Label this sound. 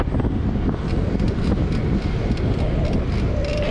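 wind noise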